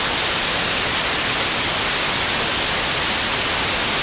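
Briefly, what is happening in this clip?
Steady white noise: an even, unchanging hiss, strongest in the highs.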